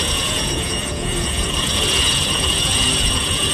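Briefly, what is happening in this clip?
Penn Spinfisher V 8500 spinning reel being cranked, its gears giving a steady high whir as line is wound in.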